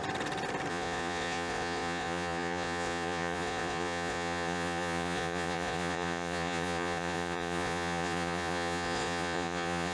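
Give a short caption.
A steady mechanical whirring with a constant hum in it, unchanging throughout.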